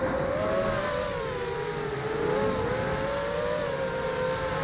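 FPV quadcopter's electric motors and propellers whining in flight, heard from the craft's own camera: several close pitches waver up and down together as the throttle shifts, dipping about two seconds in.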